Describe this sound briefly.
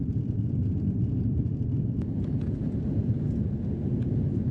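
Airliner cabin noise during takeoff and climb: jet engines running at high power with a steady low rumble and hum.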